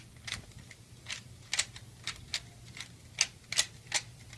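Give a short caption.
Plastic 3x3x3 Rubik's cube being twisted by hand.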